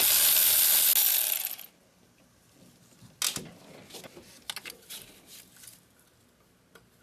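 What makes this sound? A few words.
cordless ratchet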